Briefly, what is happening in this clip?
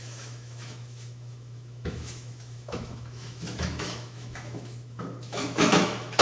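A reciprocating saw (Sawzall) is set against the fiberglass tub surround with a few knocks.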